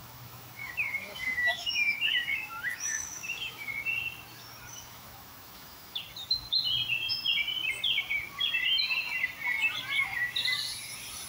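Songbird singing in two bouts of quick, varied chirping phrases, the first in the opening few seconds and the second from about six and a half seconds to near the end.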